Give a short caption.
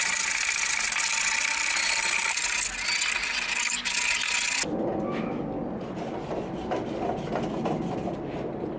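Hand scrubbing along the rusty metal tubing of an old chair frame: a continuous rasping rub.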